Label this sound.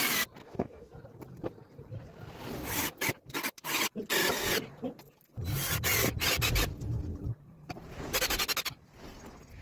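scraping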